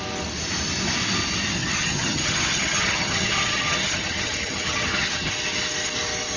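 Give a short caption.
Freight train cars rolling past close by, with a steady rumble and clatter of wheels on the rails.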